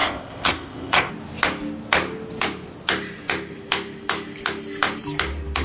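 A hammer striking the vest's plastic buckle over and over as a durability test: about fifteen sharp knocks, speeding up from about two to about three a second.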